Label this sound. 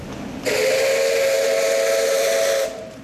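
steam locomotive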